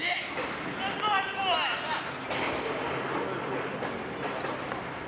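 Men shouting short calls across a football pitch during play, with several voices overlapping, over a steady outdoor background noise.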